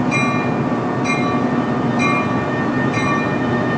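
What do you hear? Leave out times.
NJ Transit ALP-46 electric locomotive pulling a train into a station.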